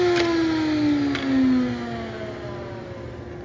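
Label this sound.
router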